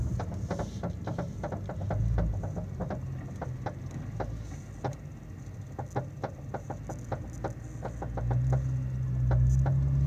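Nissan GT-R front suspension clicking and creaking in a fast, uneven run, several clicks a second, heard inside the cabin over the low hum of the engine. The noise was not cured by new front adjustable control arm ball joints; the owner suspects the heim joints.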